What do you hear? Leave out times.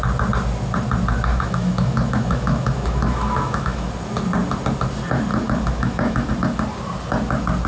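Coloured pencil scratching on paper in short, quick strokes as small circles and dots are drawn, giving faint runs of rapid ticks.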